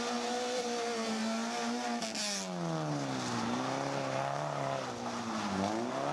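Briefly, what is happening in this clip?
Peugeot 106 rally car's engine being driven hard.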